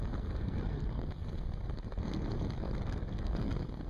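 Loud wind buffeting the microphone aboard a small motorboat under way, with the boat's running noise underneath.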